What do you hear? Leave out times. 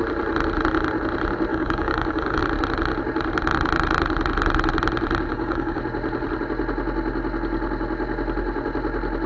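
Motorcycle engine running on the move.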